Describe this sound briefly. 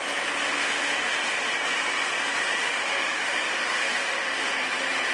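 1989 Amada HA250W hydraulic horizontal band saw running in its automatic cutting cycle, with a steady mechanical noise.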